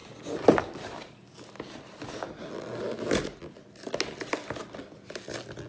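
Cardboard Lego set box being handled and opened on a table: scraping and crinkling, with sharp pops about half a second in and again about three seconds in as the box tabs and seals are pushed and torn open.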